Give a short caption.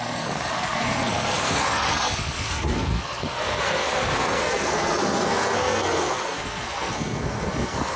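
Small SUV's engine revving hard as its front wheels spin and churn through deep mud and water, splashing. Later the engine note rises and falls as the wheels find grip and the car pulls free, with excited whoops over it.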